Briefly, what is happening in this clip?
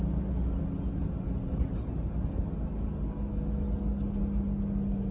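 Inside a 2004 Mercedes-Benz O500LE bus with a Volgren CR228L body, under way: the engine and drivetrain run continuously over road rumble. The engine note shifts as the bus changes speed.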